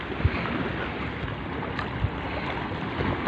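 Steady rushing noise of wind and water by a rocky breakwater, with a few dull low thumps.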